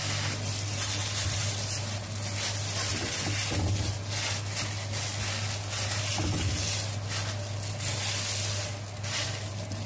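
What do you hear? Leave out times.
Food being handled by gloved hands as grilled potato slices are laid over kafta patties in a ceramic baking dish: light crackly handling noise with a few soft knocks, over a steady low hum.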